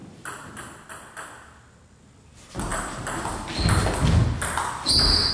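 Table tennis ball ticking a few times, then a fast rally from about two and a half seconds in: the ball clicking off bats and table, with short high squeaks of shoes on the wooden floor near the end.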